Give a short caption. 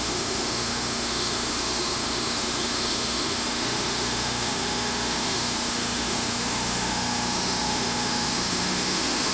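Wood-Mizer LT35HD bandsaw mill sawing a pine cant: its engine running steadily under load while the band blade cuts, with a constant high hiss from the cut.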